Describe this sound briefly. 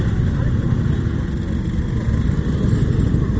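Motorcycle engines running at low speed, with steady low-pitched engine noise throughout.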